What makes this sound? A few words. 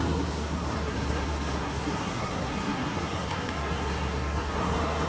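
diesel locomotive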